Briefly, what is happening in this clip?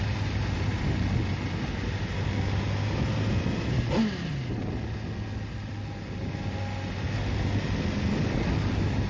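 Motorcycle engine running on the move in traffic, its pitch shifting as the throttle opens and closes, with wind rushing over the microphone.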